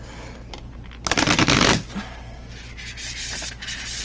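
Riffle shuffle of a new Inner Star Oracle deck with stiff, thick card stock that still needs breaking in. A fast rattle of cards interleaving starts about a second in and lasts under a second. A softer rustle follows near the end as the halves are bridged together.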